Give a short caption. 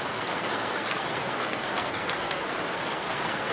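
Heavy rain falling steadily.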